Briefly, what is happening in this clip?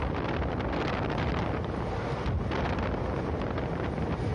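Wind rushing over a phone's microphone on board a fast-moving passenger train, over the train's steady running rumble.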